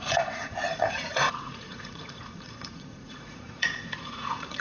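Knife cutting a lemon in half on a cutting board: a few sharp knocks in the first second and a half. After a quiet stretch, a click near four seconds in and faint drips as a hand-held lemon squeezer presses the juice into a bowl.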